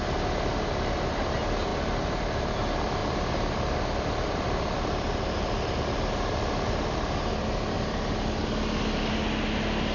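Cessna 182's piston engine and propeller droning steadily in cruise flight, heard inside the cabin, with a low tone growing a little stronger about eight seconds in.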